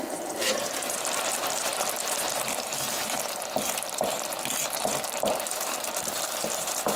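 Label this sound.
simmering sauce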